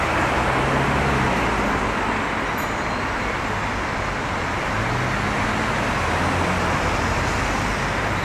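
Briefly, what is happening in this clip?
Street traffic: cars driving past on the road, a steady wash of tyre and engine noise, with engine notes rising and falling as vehicles pass.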